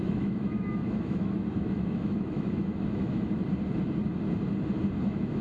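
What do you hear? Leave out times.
Steady in-flight cabin noise of a Boeing 747-400: an even drone of engines and rushing air with a low hum, unchanging throughout.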